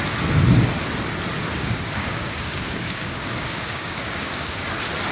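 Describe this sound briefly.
Heavy rain pouring steadily, with thunder rumbling again and again.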